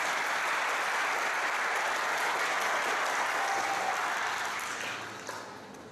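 Congregation applauding, a dense steady clapping that fades away over the last two seconds or so.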